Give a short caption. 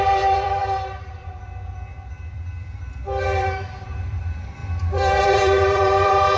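Norfolk Southern diesel locomotive's multi-chime air horn sounding the grade-crossing signal: long, long, short, long, as the train approaches, over the low rumble of freight trains on the line.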